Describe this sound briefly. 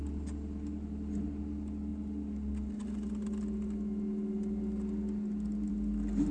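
Heavy diesel machinery running steadily: the engine and packer hydraulics of a rear-loading garbage truck.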